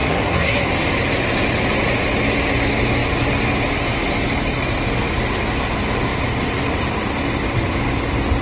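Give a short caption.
RA2 diesel railbus standing at the platform with its diesel engine idling steadily.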